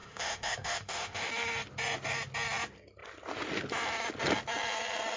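Quick, irregular crackling and rustling as hands rummage through a wet nylon fish net holding small fish, twigs and dry leaves, with a short pause about two and a half seconds in.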